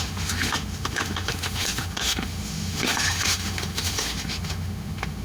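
Irregular clicks, taps and rustles of a cardboard box insert and a smartwatch's strap being handled as the watch is worked out of its packaging, with a denser burst of rustling a little after two and a half seconds in.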